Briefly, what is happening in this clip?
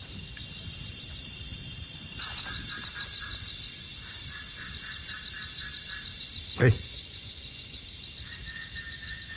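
Night chorus of crickets and other insects, a steady high-pitched trilling.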